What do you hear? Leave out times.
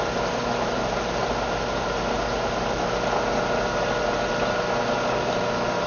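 Steady hum of aquarium hang-on-back filters running: a low drone with several constant tones over it.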